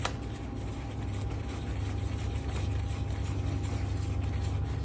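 Steady low hum, with a couple of faint metallic clicks just after the start as the rear axle nut is threaded on by hand.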